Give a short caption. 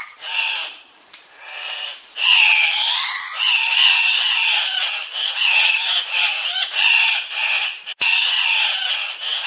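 Andean cock-of-the-rock calling repeatedly, several birds overlapping in bouts separated by short pauses.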